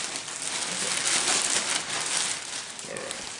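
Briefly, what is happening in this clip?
Thin clear plastic bag crinkling and rustling as it is pulled off a plush doll, in irregular surges of crackle.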